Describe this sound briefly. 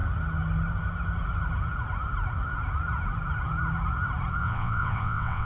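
Emergency vehicle siren in a rapid yelp.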